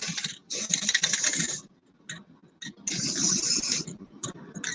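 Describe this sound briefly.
Aerosol spray paint can hissing in bursts.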